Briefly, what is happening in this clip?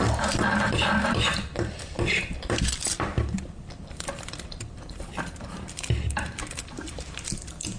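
Cutlery clinking and scraping against dishes in irregular clicks and knocks, from eating masala Maggi noodles, with a few longer, busier stretches.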